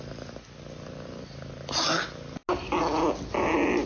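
A small black-and-tan puppy growling in short, wavering grumbles during the second half. Before it there is a faint steady purr and a brief sweeping noise.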